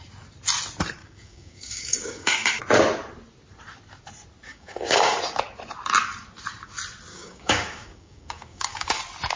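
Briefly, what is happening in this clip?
Small plastic containers being picked up and opened, and glitter and sequins tipped into a glass baking dish of slime: a run of separate short rustles and clicks with brief gaps between them.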